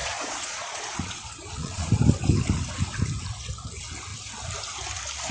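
Water running and trickling, with a few low rumbles around two seconds in.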